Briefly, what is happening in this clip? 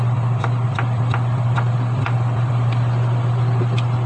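Kitchen knife chopping bottle gourd on a wooden cutting board: many short, irregular knocks of the blade against the board. Under them runs a steady low hum, the loudest sound throughout.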